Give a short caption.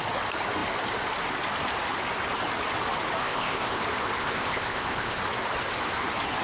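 Swollen river in flood, its fast brown water rushing past in a steady, even wash of water noise.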